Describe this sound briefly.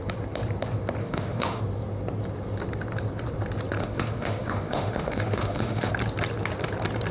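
Slime squished and kneaded by gloved fingers, making sticky clicks and small pops of trapped air.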